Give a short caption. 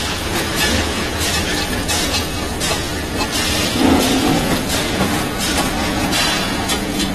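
Submerged arc welding station on an LPG cylinder girth seam running: a loud, continuous rattling clatter and crackle with irregular surges as the cylinder body turns under the flux-covered welding head.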